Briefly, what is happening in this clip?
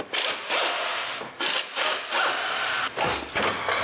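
Air impact wrench hammering in several short bursts, one after another, as it runs out the bolts holding a housing on a 700R4 automatic transmission case.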